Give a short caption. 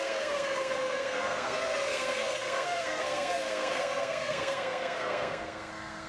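Formula One V10 engines at racing speed.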